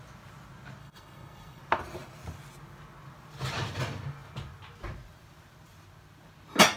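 Kitchen clatter of a metal muffin tin being handled at the oven: a sharp knock about one and a half seconds in, a run of clanks a little later, and one loud metal clank near the end, over a steady low hum at first.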